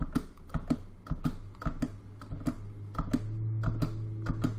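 Computer keyboard keys tapped in quick succession, about four light clicks a second, stepping through a list of charts one by one. A low steady hum sits underneath in the second half.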